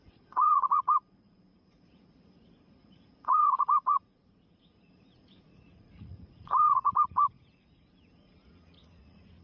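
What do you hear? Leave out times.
Zebra dove (perkutut) cooing.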